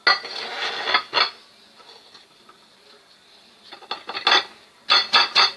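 Hands knocking and slapping an upturned fluted metal cake mould resting on a serving plate, to loosen a chilled flan-topped cake so it drops out. A knock and a scraping rub come about a third of a second in, scattered taps follow around four seconds, and five quick sharp slaps come near the end.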